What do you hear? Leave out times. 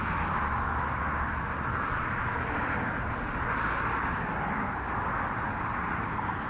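Steady highway traffic crossing the bridge.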